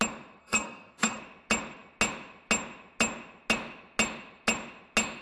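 Hand hammer striking a hot bolt head held in tongs on a steel anvil, about twelve evenly paced blows, two a second, each ringing briefly. The work is forging the corners of a hex bolt head flat to make it square.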